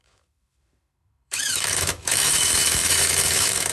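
Parkside 500 Nm electric impact wrench working a car wheel's lug nut: a short burst with the motor rising in pitch, a brief pause, then about a second and a half of loud, continuous impact hammering that stops just before the end.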